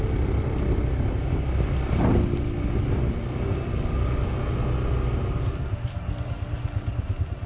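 Motorcycle engine running while riding, with wind on the microphone and a brief louder swell about two seconds in. Near the end the sound turns into an even pulsing of the engine.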